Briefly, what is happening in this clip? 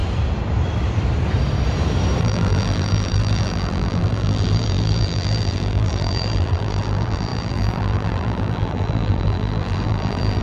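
Freight train of intermodal and auto-rack cars rolling steadily past, a continuous heavy rumble of wheels on rail, with brief high wheel squeals now and then.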